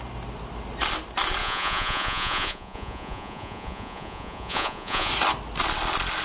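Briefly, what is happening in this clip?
Milwaukee cordless impact driver driving screws through a stainless transducer mounting bracket into a fiberglass boat transom.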